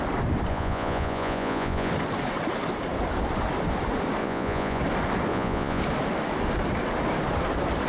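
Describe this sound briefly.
Whitewater rapids of a mountain river, rushing and splashing close around a packraft running through them.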